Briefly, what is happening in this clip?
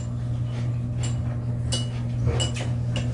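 Chopsticks and tableware clinking and tapping at a dining table: scattered light clicks all through, over a steady low hum.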